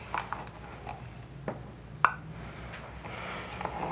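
Spoon scooping thick Greek yogurt from its plastic tub into a measuring cup. There are a few light clicks and taps of utensil on container, the sharpest a little past the middle, then a soft scraping and squishing near the end.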